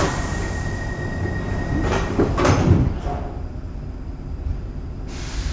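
Stockholm Metro C6 subway car's sliding doors working: a sharp click just after the start, then a clatter of knocks about one and a half to two and a half seconds in, over the car's steady rumble. A hiss starts about four and a half seconds in.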